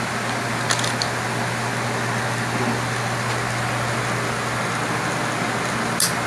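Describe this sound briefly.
Washing-machine motor running with a steady low electrical hum.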